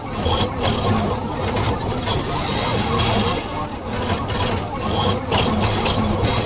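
Delta 3D food printer's stepper motors whirring in rising and falling glides as the print head moves while extruding, over a steady low hum, with a few sharp clicks.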